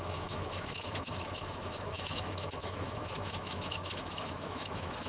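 Metal fork spreading mustard over thin slices of raw beef on a wooden cutting board: irregular light clicks and scrapes as the tines drag through the paste and tap the meat and board.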